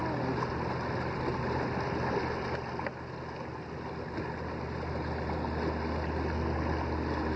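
A small boat's motor running steadily under way, with water rushing past the hull and wind on the microphone.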